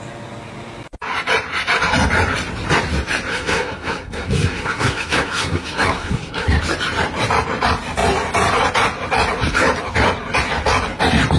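A dog panting in quick, even breaths, about two to three a second. It starts suddenly about a second in and grows a little louder toward the end.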